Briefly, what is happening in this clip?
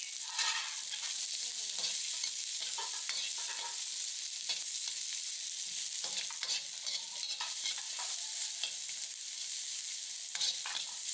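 Shallots frying and sizzling in a wok, with a metal wok spatula scraping and clinking against the pan as they are stirred.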